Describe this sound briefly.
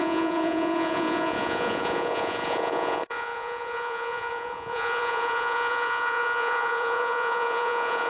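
A run of Indian Railways locomotive horns, cut from clip to clip.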